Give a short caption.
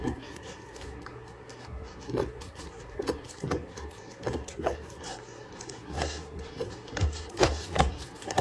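A German shorthaired pointer gnawing a beef soup bone.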